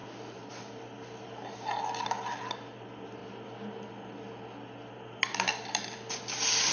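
Metal spoon scraping and clinking against the inside of a small metal pot as sauce is spooned out, with a cluster of sharp clinks and a longer scrape near the end, over a steady low hum.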